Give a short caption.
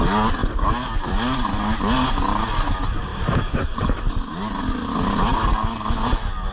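Yamaha dirt bike engine revving up and down again and again as the throttle is worked through tight turns, with rattling and knocks from the bike over rough ground.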